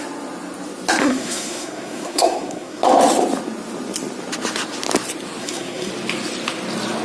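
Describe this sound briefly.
Soaked chana dal being scooped by hand from a plastic strainer bowl and dropped into a stainless-steel mixer-grinder jar: a soft wet rustle of the grains with a few sharp clinks and knocks against the steel.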